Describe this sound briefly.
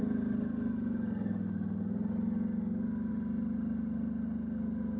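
Can-Am Outlander ATV engine running under way on a trail.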